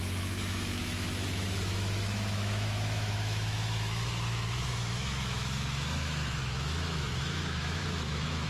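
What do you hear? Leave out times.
Modified pulling tractor's engine running loudly at a steady idle close up.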